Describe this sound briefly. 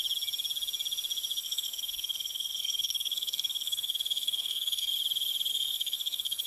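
Insect chorus: steady, shrill trilling at several high pitches.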